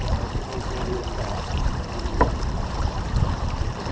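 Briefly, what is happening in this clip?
Wind buffeting the microphone over the steady rush of water along the hull of a sailboat under way, with a few sharp clicks.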